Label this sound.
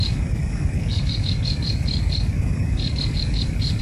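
insect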